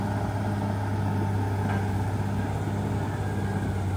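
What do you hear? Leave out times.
CAT D6R XL bulldozer's diesel engine running steadily under load as it pushes dirt.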